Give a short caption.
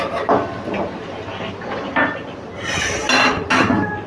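Metal spatula scraping and clanking against a kadai while stirring a wet curry.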